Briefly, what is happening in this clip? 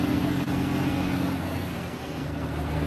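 Semi-truck diesel engine heard from inside the cab, pulling under load.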